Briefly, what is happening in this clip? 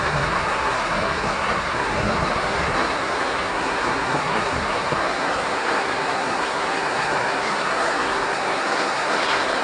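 Heavy rain pouring down in a steady, loud rush, drumming on the canvas awning and parasols overhead.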